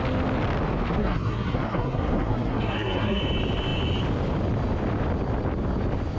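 Wind rushing over the microphone of a Hero Karizma XMR 210 motorcycle being ridden at speed, with its single-cylinder engine heard faintly under the air noise. About two and a half seconds in, a steady high tone sounds for a little over a second.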